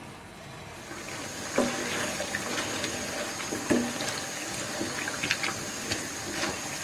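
Rice-flour pitha deep-frying in hot oil, sizzling and crackling steadily from about half a second in. A nylon slotted spatula knocks against the pan three times while turning them.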